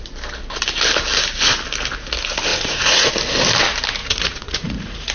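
Paper wrapping and tape being torn and crumpled off a parcel by hand: a steady run of crinkling and tearing, with the loudest rips about three seconds in and again just before four seconds.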